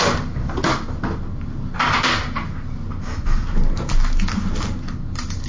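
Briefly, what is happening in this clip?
Trading card packs and their cardboard box handled and opened by hand: wrapper crinkling and tearing, with scattered sharp clicks and taps of cardboard and packs on the counter. The crinkling thickens in the later part.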